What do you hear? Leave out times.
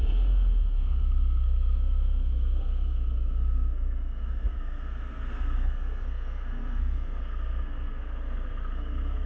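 KTM 500 EXC-F single-cylinder four-stroke dirt bike engine running at low revs.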